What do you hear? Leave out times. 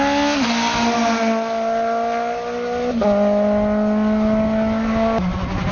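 Rally car engine accelerating hard through the gears, its pitch climbing and dropping back at each upshift, several times over.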